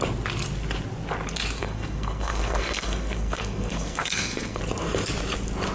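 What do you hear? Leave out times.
Close-miked eating: biting and chewing deep-fried luchi dipped in potato curry, with sharp mouth clicks and small crunches at irregular intervals.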